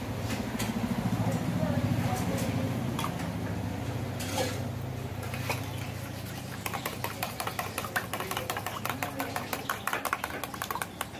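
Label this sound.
spoon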